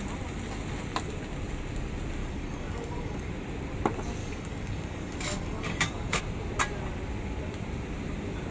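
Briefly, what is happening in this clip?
Metal spatula and burger masher clinking and tapping against a steel flat-top griddle.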